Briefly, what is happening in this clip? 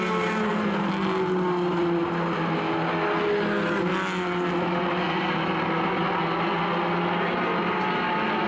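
A pack of four-cylinder stock cars racing together, many engines running hard at once, their overlapping pitches rising and falling as the cars lift and accelerate through the turns.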